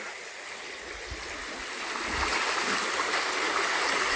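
Rain-swollen, muddy river flowing fast: a faint, steady rush of water, growing a little louder about halfway through.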